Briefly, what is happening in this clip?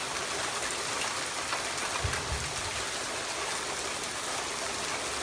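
Steady rain, an even hiss with scattered sharp drop taps.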